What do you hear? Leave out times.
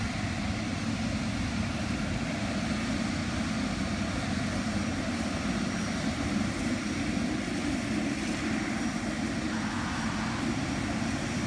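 Boeing 777 jet engines at taxi power as the airliner rolls slowly past close by: a loud, steady engine noise with a faint steady whine over it.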